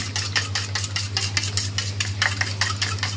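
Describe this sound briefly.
Egg being beaten with a utensil in a stainless steel plate.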